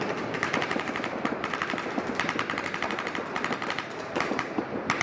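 Paintball markers firing rapid strings of shots, many pops a second, from several guns at once with no break.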